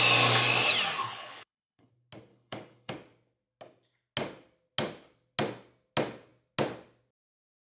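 A power saw cutting wood with a steady whine that falls in pitch and then cuts off abruptly. Then about ten sharp knocks, each ringing briefly, the later ones evenly spaced a little over half a second apart.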